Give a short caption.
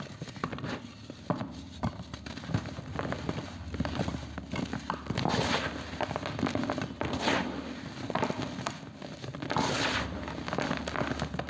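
Hands crushing and crumbling a dry cement disc.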